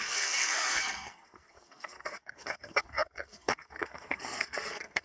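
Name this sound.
jigsaw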